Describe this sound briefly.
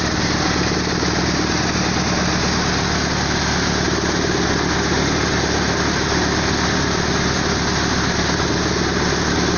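Tractor-driven threshing machine running steadily under load, its drum and fans driven from the tractor's diesel engine while crop is fed in and threshed grain pours out.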